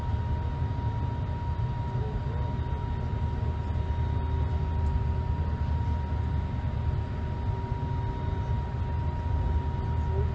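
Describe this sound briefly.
Airliner cabin noise while the plane taxis: a steady low rumble from the engines and airflow, with a thin steady whine.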